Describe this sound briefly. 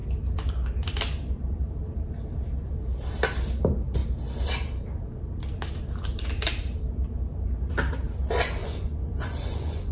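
A 1⅓-ounce squeeze-handle cookie scoop scraping dough from the side of a stainless steel mixing bowl, with the metallic clicks of its release lever, repeated at irregular intervals, over a low steady hum.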